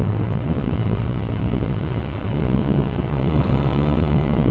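Motorcycle engine running steadily at low road speed, with wind rushing over the microphone.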